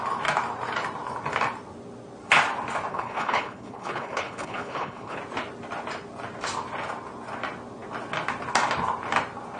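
Flashing plastic ball rolling and rattling around the channel of a plastic cat track toy as kittens bat at it, with many irregular sharp clacks; a loud clack comes about two seconds in.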